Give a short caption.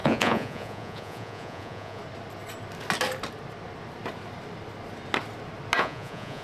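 Hand hammer blows.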